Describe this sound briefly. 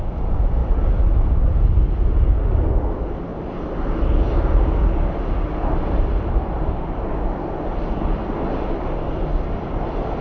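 Twin CFM56 jet engines of an Airbus A320-214 running steadily at taxi power as the airliner taxis, a continuous rushing drone.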